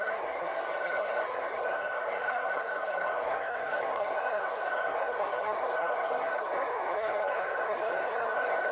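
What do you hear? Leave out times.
Model diesel locomotives running with SoundTraxx Tsunami sound decoders: steady diesel engine sound through their small onboard speakers, with a lasting hum of several held tones, mixed with the rolling of a long train of model hopper cars.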